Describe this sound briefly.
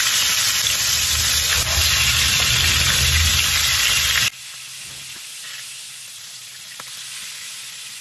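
Pieces of tuna head sizzling as they fry in oil in a frying pan.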